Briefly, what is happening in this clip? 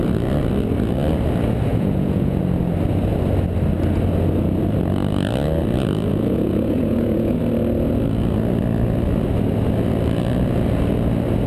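Sport quad bike's engine running hard under load, its pitch rising and falling with the throttle.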